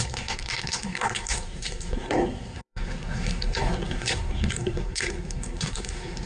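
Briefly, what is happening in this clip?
Close-miked eating by hand: wet chewing, lip-smacking and sucking on oily mutton curry and rice, with biting at a curry-soaked mutton leg piece. Three very brief silent gaps break it up.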